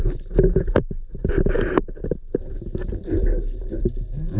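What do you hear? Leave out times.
Muffled underwater sound picked up by a submerged camera: a steady low rumble of water moving past it.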